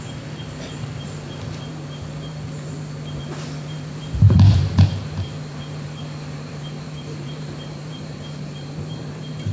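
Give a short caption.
Steady low electrical hum from an open microphone, with a few dull thumps.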